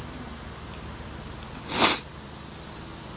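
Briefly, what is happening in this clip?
Honeybees humming steadily around an open hive.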